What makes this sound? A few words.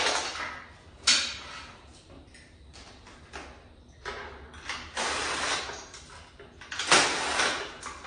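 power drill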